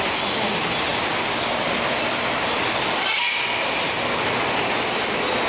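A loud, steady rushing noise with no bird calls or voices in it.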